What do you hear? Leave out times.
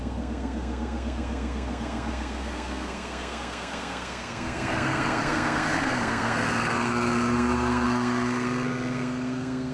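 Car engines running and accelerating.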